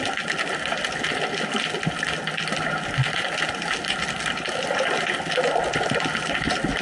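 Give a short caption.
Underwater ambient sound as heard by a submerged camera: a steady dense crackle of countless tiny clicks over a hiss.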